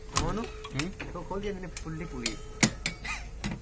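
Metal tools clinking sharply a few times against the car's engine-mount bracket and bolts, under indistinct voices.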